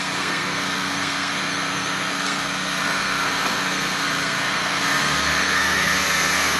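A vehicle engine idling steadily. Its low rumble grows a little louder about five seconds in, and a faint high steady whine joins it.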